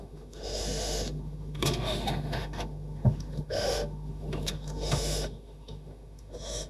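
A woman breathing hard through her mouth, about five sharp breaths of air drawn and blown out in turn, as the very spicy soup burns. One light click a little past halfway.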